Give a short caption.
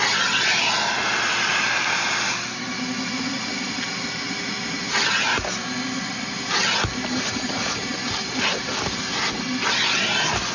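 Ridgid 16-gallon, 6.5 peak HP wet/dry shop vac running steadily, vacuuming car floor carpet.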